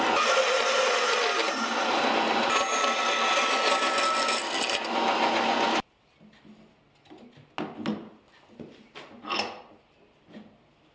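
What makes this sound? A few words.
power tools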